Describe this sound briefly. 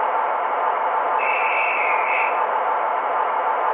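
Recorded Blue Pullman diesel engine sound from a model's DCC sound decoder, played through small megabass speakers, running steadily at idle.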